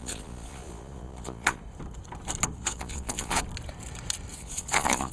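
A ring of keys jangling and clicking against a metal padlock on a shed door hasp. The clicks come in a quick irregular run from about a second in and grow busier near the end.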